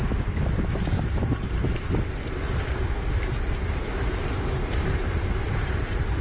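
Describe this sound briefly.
Steady wind noise buffeting the microphone of a camera riding on a moving bicycle.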